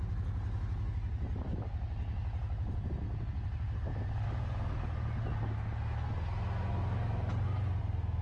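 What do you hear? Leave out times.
Side-by-side utility vehicle's engine running as it is put in gear and driven, heard from the driver's seat.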